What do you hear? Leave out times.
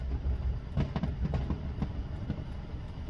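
Fireworks bursts heard from inside a car.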